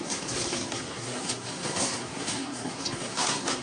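Paper banknotes and a small cardboard box being handled: quiet rustling and light scraping as bundles of bills are pressed down into the box and its flaps are folded over, with a short run of cardboard crinkles near the end.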